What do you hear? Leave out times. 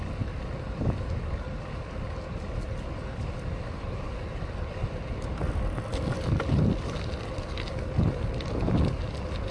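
Wind rushing over the microphone of a camera riding along on a moving BMX bike: a steady low rumble with a few brief stronger gusts.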